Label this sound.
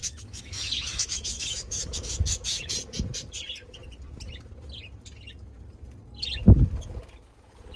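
budgerigar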